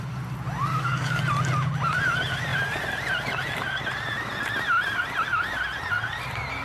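Electric motor and drivetrain of an Axial SCX10 Jeep Rubicon RC crawler whining as it climbs a dirt slope, the pitch wavering up and down constantly with throttle and load, with a few faint ticks.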